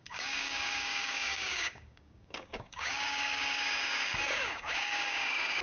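Makita cordless screwdriver driving small screws into a plastic chassis infill, in three runs. The longest is about a second and a half, and the motor whine climbs in pitch at the start of each run, then holds steady.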